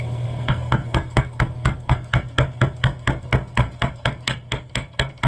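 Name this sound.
leather stamp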